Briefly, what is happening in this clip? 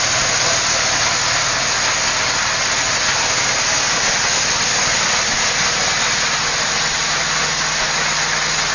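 Motorised corn sheller running steadily, driven by its small stationary engine, the threshing drum rattling as shelled corn kernels pour out of the chute in a constant hiss.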